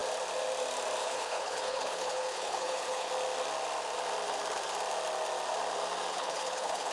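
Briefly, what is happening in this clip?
Metabo HPT CR18DAQ4 18V cordless one-handed reciprocating saw with a half-inch stroke and an aggressive blade cutting through a wooden board.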